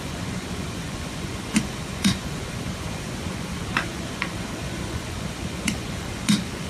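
Three pairs of sharp clicks over near silence, the two clicks of each pair about half a second apart, the second of the first and last pairs the loudest.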